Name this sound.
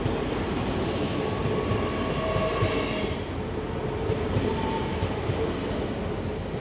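train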